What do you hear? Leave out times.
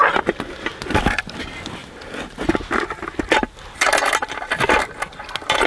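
Small metal camp cook pot and its lid being handled, with irregular clinks, knocks and scrapes of metal on metal.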